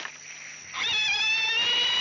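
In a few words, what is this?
pig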